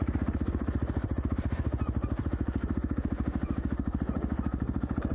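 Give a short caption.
KTM 450 dirt bike's single-cylinder four-stroke engine running under way.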